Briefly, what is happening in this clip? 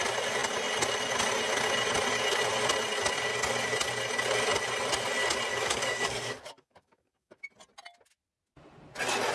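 Horizontal metal-cutting band saw running steadily, its blade cutting down through steel plate, with a thin high tone over the motor and blade noise.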